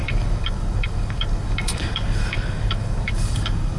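A car's turn-signal indicator clicking evenly, about three clicks a second, inside the cabin over the steady low hum of the Cadillac ATS-V's twin-turbo V6 idling at a standstill.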